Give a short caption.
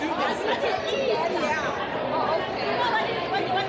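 Crowd chatter: many people talking over one another, with some laughter close by.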